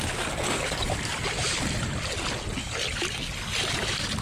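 A hooked dorado splashing and thrashing at the water's surface, in several short splashes, over a steady low rumble of wind and water.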